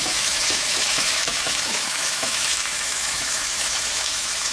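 Ground-beef slider patties sizzling in butter in a hot skillet, a steady high hiss. A slotted spatula scrapes and taps against the pan a few times in the first couple of seconds as the patties are flipped.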